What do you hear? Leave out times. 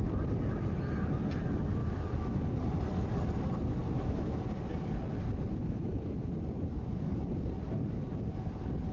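Steady rumble of a boat under way: its engine running, with wind and rushing water noise and a faint steady hum.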